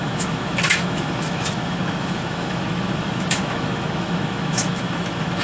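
A few short clicks and smacks of crab being eaten by hand, over a steady low background hum.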